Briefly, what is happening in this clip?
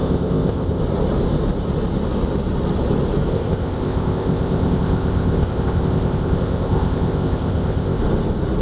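1969 Volkswagen Beetle's air-cooled flat-four running steadily on the move, with road and wind noise on the microphone.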